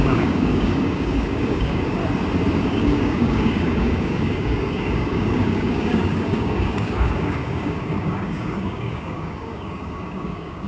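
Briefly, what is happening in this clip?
Indian Railways passenger coaches of the Aronai Express rolling past along the platform.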